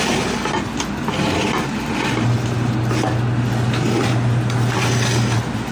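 Crisp breaded fried food rubbed and shifted by hand on a plate, with a few sharp clicks of dishware, over a steady low hum.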